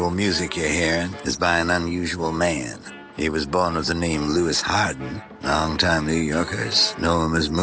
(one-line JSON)
{"title": "6th Avenue/54th Street - Moondog - Bob Dylan", "latitude": "40.76", "longitude": "-73.98", "altitude": "19", "timezone": "GMT+1"}